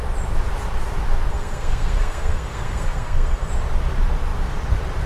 Soundscapes > Nature
Golena San Massimo riverbank loc1
Soudscape on riverbank in Golena San Massimo Recorded with zoom H1
nature-sound, nature-ambience, river